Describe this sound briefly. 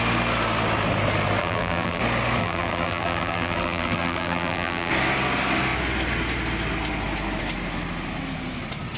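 Swaraj 855 tractor's diesel engine running under heavy load as it tows an overloaded trailer, growing louder as it approaches and passes close by.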